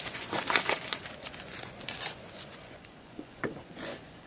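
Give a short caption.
Crinkling and rustling as something is handled, broken by a few sharp clicks.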